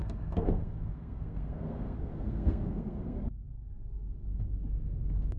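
Railway station platform noise with a few sharp knocks. After an abrupt cut a little past halfway, a Copenhagen S-train is heard from inside the carriage as it runs: a steady low rumble with a faint, steady whine above it.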